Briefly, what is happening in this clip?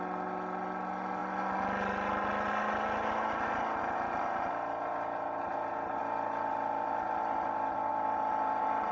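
Supercharged C5 Corvette V8 engine running under load on a winding road. Its pitch holds steady for long stretches.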